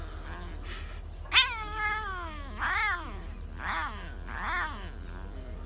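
Cat meowing about five times, roughly a second apart, each call rising then falling in pitch. The second meow is the loudest and trails off in a long falling tail.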